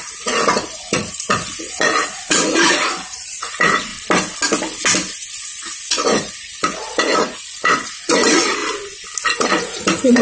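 A steel spoon stirring and scraping cashews and raisins around the bottom of an aluminium pressure cooker, with irregular clinks and scrapes over a faint sizzle of frying.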